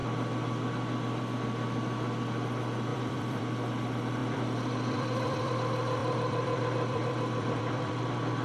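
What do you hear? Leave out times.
Metal lathe running with a steady motor hum while the tool takes a slow-feed turning cut on an aluminum workpiece, at a spindle speed turned down to stop chatter.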